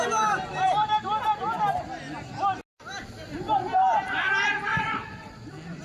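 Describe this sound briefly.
Spectators' voices at a football match, several people talking and calling out over one another.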